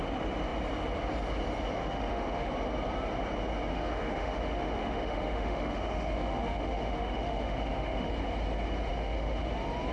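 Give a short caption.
VIA Rail passenger cars rolling past with a steady rumble of wheels on rails.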